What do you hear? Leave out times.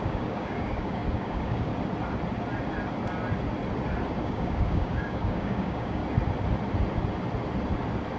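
Steady background noise, an even hum and hiss, with faint voices in the distance now and then.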